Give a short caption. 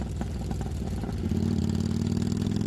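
1995 Kawasaki Vulcan 750's liquid-cooled V-twin engine running under way.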